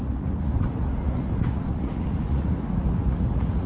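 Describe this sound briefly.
Steady high-pitched insect chorus.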